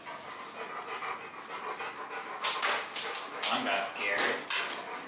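A Rottweiler panting close by, then from about halfway through several sharp clicks and knocks as a framed board and a sheet of paper are handled on the floor.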